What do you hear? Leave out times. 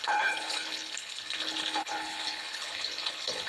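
Carrot sticks sizzling steadily in hot oil in a large pot.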